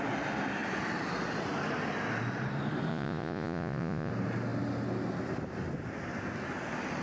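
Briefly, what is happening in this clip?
Train rolling over a level crossing with a rumble of wheels on rail, while the crossing's warning bells ring steadily.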